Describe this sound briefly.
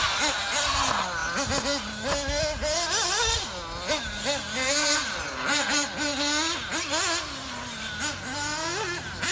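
1/8-scale radio-controlled off-road buggies lapping a track: the small glow engine of a nitro Kyosho MP9 TKI3 revving up and down together with electric buggies, the pitch climbing and dropping again and again through the corners and straights.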